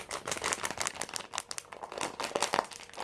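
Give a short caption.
A glossy plastic biscuit packet being crinkled and squeezed close to the microphone.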